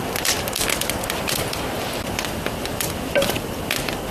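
Wood campfire crackling, with irregular sharp pops and snaps several times a second.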